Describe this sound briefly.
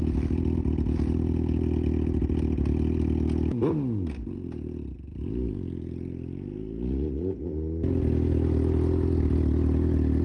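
Sport motorcycle engine running with its rear wheel spinning on a paddock stand, winding the tape onto the tyre. It is loud throughout.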